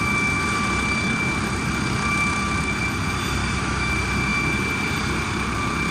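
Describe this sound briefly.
MD900 Explorer helicopter running, its twin turboshaft engines giving a steady high whine over the rushing noise of the rotor.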